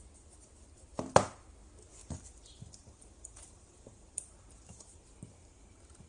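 Handling noise at a workbench: a sharp knock about one and a half seconds in, then scattered light clicks and taps as a metal strip is held on a battery cell and a spot welder's pen cable is handled.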